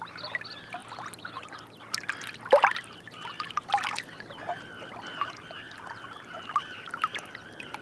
Loix, France - Salt marshes
Between the salt marshes, sound of the lapping. At the backyard : Pied Avocet, Little Egret, Black-winged Stilt and Zitting Cisticola.
20 May 2018